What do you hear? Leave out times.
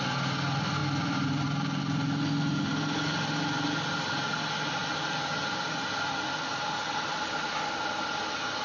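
Steady roar of a gas stove burner under an iron-plate wok that is being heated to burn off its paint coating for seasoning.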